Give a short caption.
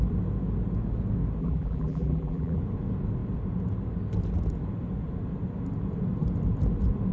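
Steady low rumble of a car driving along a city street: tyre and engine noise at a cruising pace, easing off slightly in places.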